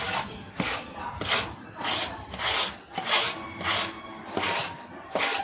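Hand-washing laundry: a scrub brush scrubbing a wet T-shirt laid on a cement floor, in rasping strokes about two a second.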